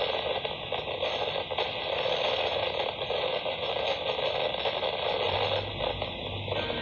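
Radio static: a steady untuned hiss with small crackles. A low hum comes in near the end.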